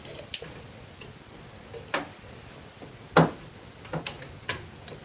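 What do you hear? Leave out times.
Handling noise around a car battery's wiring: scattered sharp clicks and knocks.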